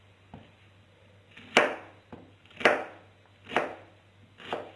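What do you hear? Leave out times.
Kitchen knife chopping a red onion on a cutting board.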